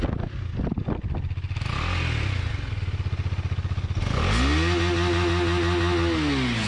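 KTM Duke 250's single-cylinder engine idling with a quick pulsing exhaust beat, then revved once about three and a half seconds in, held up for a couple of seconds and dropping back toward idle near the end.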